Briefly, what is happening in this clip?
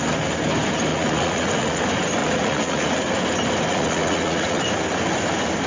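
Kubota DC-105X combine harvester working close by, cutting and threshing flattened rice: a steady diesel engine drone under the dense clatter of the header, reel and threshing machinery.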